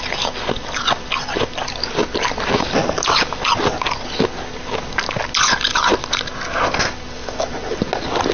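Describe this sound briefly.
A person chewing and biting powdery chunk ice: a steady run of irregular crisp crunches.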